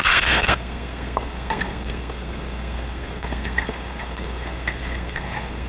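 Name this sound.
whelk shell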